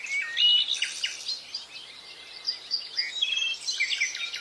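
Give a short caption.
A flock of Gouldian finches chirping and twittering densely over a light hiss.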